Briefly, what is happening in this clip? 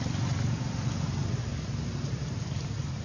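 Steady low rumble and hiss of outdoor background noise, with a few faint short high squeaks.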